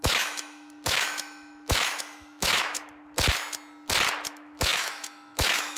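Rossi pump-action .22 LR rifle fired nine times in quick succession, about one shot every three-quarters of a second as the pump is worked, with steel targets clanging and ringing on after the hits.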